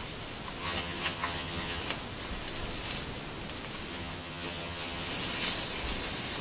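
Molten solder and flux sizzling faintly under a soldering iron as a bead is run along the copper-foiled seams of a stained glass panel, with small crackles and pops. It is the flux boiling, which on this second side is trapped under the first side's solder and bubbles back up.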